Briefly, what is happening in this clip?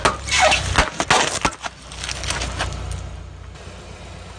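A car tyre rolling over and crushing objects.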